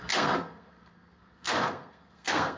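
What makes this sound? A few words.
gun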